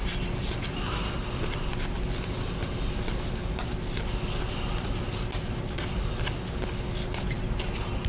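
2017-18 Donruss basketball trading cards being flipped through by hand: soft sliding and rubbing of card stock, with a few clicks as cards are set down or tapped, over a faint steady hum.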